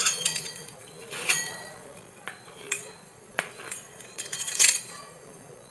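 A small kitchen knife cutting through strips of dough and striking the tabletop: light, scattered clicks and knocks, a short clatter near the start and then single taps every second or so.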